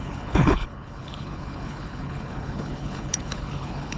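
An engine running steadily at low speed, a constant low hum. A brief loud thump comes about half a second in, and two faint clicks come near the end.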